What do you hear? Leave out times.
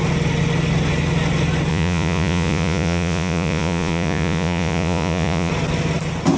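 Heavy tow truck's engine running steadily under load as its winches pull an overturned cement mixer upright.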